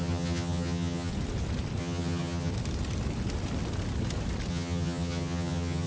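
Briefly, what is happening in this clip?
Wood fire burning in a metal fire pit: a steady low rush of flame with scattered sharp crackles and pops from the burning logs.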